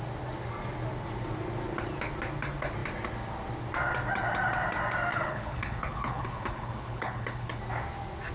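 Meat cleaver blade chopping lightly and repeatedly into a peeled green fruit held in the hand, scoring it into thin strips: a string of sharp, irregular ticks, several a second. A short pitched call sounds in the background about halfway through.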